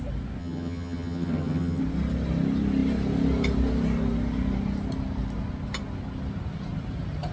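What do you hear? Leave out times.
Spoon and fork clinking against a ceramic plate a dozen or so times, short sharp clicks scattered through.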